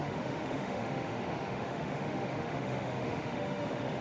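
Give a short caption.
Steady hum and hiss of a New York City subway train standing in a station between announcements, its onboard equipment running while it waits to close its doors.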